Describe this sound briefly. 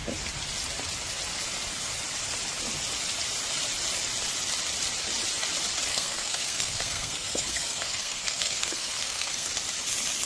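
Oil sizzling in a kadai with okra frying: a steady hiss.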